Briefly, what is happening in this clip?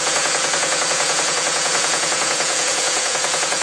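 Pullmax reciprocating sheet-metal machine running on long stroke at slow speed, its beading dies working a sample of 18-gauge steel.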